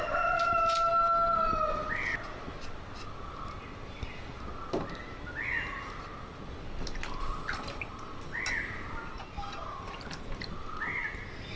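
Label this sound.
rooster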